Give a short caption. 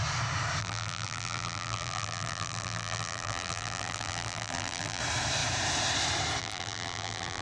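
Airbus A320 airliner's jet engines as it touches down and rolls out.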